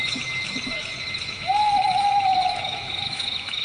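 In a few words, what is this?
hoot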